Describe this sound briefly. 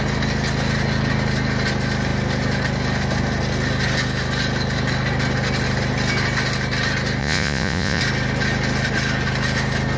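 Craftsman lawn tractor engine running steadily under load as it tows a steel land plane scraping through driveway gravel.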